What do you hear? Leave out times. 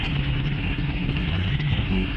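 Compact farm tractor's diesel engine running steadily under load as its rear rotary tiller puddles a flooded rice paddy.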